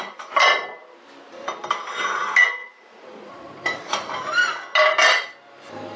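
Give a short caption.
Iron weight plates being loaded onto a barbell's sleeves.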